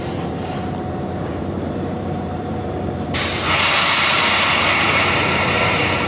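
Steady train rumble, then a little over three seconds in a sudden loud burst of compressed-air hiss that slowly fades: air venting from a commuter train's air brake system.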